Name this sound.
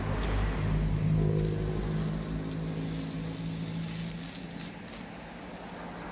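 vehicle engine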